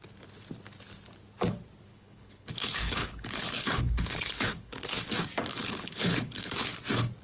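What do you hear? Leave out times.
Hands kneading, squeezing and pressing slime: dense, rapid crackling and popping.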